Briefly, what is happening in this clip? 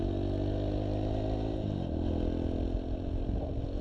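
Motorcycle engine running under way, its pitch climbing slowly as the bike pulls through a gear.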